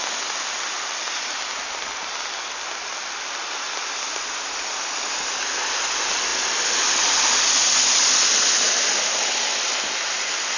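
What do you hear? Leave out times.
Steady rushing and splashing of water on a flooded street, as cars drive through water covering the road.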